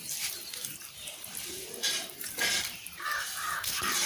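Wet squishing of a hand kneading rice flour into water in a metal pan, breaking up lumps. A few short, harsh, louder sounds stand out between about two and three and a half seconds in.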